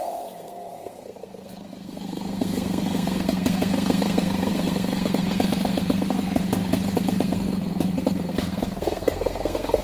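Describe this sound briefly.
STIHL two-stroke chainsaw at full throttle ripping a coconut log lengthwise, holding a steady pitch.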